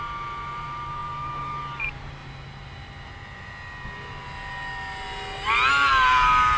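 Electric motor and propeller of a micro RC biplane (E-Flite UMX Pitts S-1S) giving a steady whine in flight, on a 3-cell battery. The pitch drops as the throttle comes back about one and a half seconds in. Near the end it gets suddenly louder and rises in pitch as the plane passes low and close, then eases slightly.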